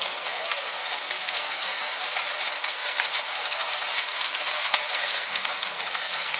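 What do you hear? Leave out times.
Burning wooden smoking shed crackling with a steady hiss and scattered small pops.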